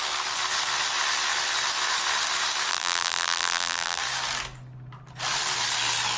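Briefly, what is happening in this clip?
Power ratchet running down the 10 mm nuts on a BMW single-VANOS unit's studs, in stop-start bursts: several short runs.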